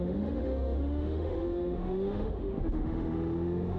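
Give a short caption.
Supercharged V8 of a C7 Corvette ZR1 with an aftermarket exhaust, accelerating hard through the gears. The engine note climbs and drops back at three upshifts.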